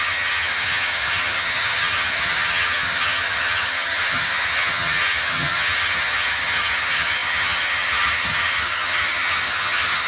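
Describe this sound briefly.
Chicago Electric drill spinning a sanding disc against wood: a steady, high whir with the rasp of the abrasive on the wood.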